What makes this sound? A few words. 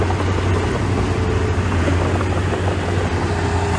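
diesel engine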